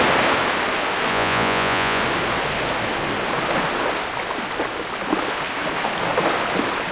Gentle ocean waves fizzing bubbles 2
Calm waves crashing on a beach with the sound of fizzing bubbles as they break to an end. Recorded in Walton-on-the-Naze, Essex, UK. Recorded with a Zoom H5 MSH-6 stereo mic on a calm winter evening.
beach, bubbles, calm, Essex, fizzing, msh6, north-sea, ocean, ocean-ambient, ocean-waves, sea-bubbles, wave-bubbles, waves, winter